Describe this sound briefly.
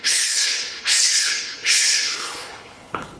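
A powerlifter takes rapid, forceful breaths while gripping the bar before a heavy deadlift.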